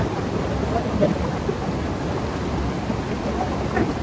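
Fast white water rushing over boulders in a rocky stream at the foot of a waterfall, a steady, even rush.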